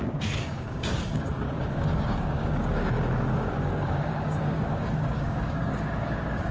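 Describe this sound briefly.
Car driving slowly, heard from inside the cabin.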